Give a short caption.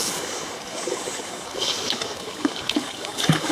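A stream running over stones, with a few sharp knocks of empty plastic buckets being handled and stacked.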